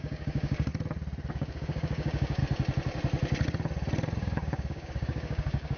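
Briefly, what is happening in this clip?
2003 Royal Enfield 500 iron-barrel single-cylinder engine running just after starting on its newly fitted JRC 30 mm flat-slide carburetor, exhausting through a Gold Star muffler: a loud, steady train of evenly spaced exhaust pulses.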